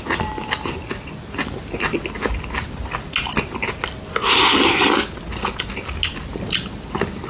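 Close-miked chewing and biting of spicy instant noodles and raw green onion stalks: many small wet mouth clicks and crunches, with one louder slurp about four and a half seconds in.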